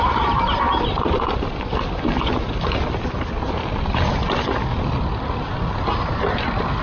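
Electric mountain bike riding a rocky trail: a steady rumble of wind and tyres on the action camera's microphone, with scattered sharp knocks and rattles from the bike over stones, the sharpest about four seconds in. A thin steady whine sounds for about a second near the start.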